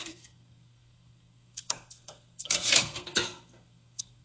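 Kitchen tongs clicking and knocking against a ceramic bowl as an egg is set down in cold water: a few sharp clicks about two seconds in, a short louder clatter about three seconds in, and one more click near the end. A faint steady low hum sits underneath.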